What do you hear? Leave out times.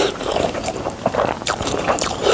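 Close-miked chewing of spicy stir-fried ramen noodles: a steady run of wet smacks and clicks of the mouth.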